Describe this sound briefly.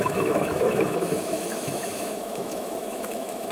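Underwater sound picked up through a camera housing: a scuba diver's regulator breathing.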